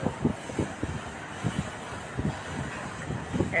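Steady rumbling background noise with scattered short knocks, and a voice calling out briefly near the end.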